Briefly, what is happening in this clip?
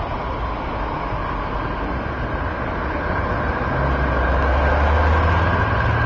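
Berlin tram pulling away from a stop and running off along the track, a steady rolling noise.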